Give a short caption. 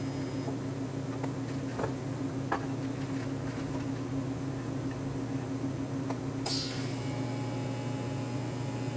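Steady machine hum throughout.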